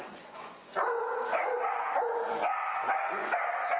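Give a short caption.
Great Dane barking over and over in drawn-out, high-pitched calls, agitated by a balloon.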